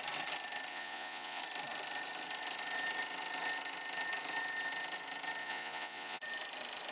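A twin-bell alarm clock, rigged as a door-intrusion alarm, goes off after a short click. It rings loudly and without pause, with one momentary break about six seconds in.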